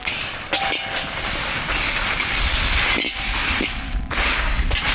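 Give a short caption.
Whole dried spices (red chillies, coriander seeds, cardamom, cloves, cinnamon) dry-roasting in a large kadai, stirred with a perforated metal skimmer: a dense dry crackling rustle with scraping and light metal clinks.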